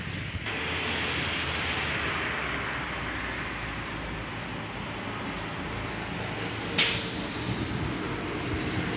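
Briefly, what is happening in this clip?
Road traffic passing close by, swelling and fading.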